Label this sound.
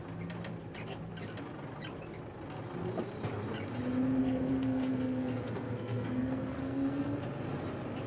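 tractor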